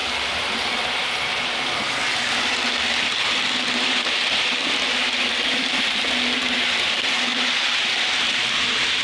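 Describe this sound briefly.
Model trains running on a layout: a steady hiss of wheels rolling on the rails.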